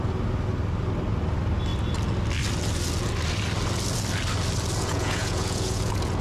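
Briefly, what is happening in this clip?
Street traffic noise: a steady low engine rumble.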